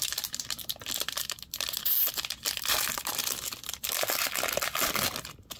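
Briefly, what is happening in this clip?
Foil booster pack wrapper being torn open and crinkled by hand.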